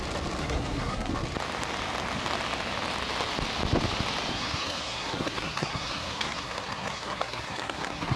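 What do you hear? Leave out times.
Steady hiss of water, heavy as rain, with a low rumble underneath.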